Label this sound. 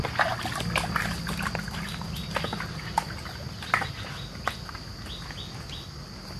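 outdoor ambience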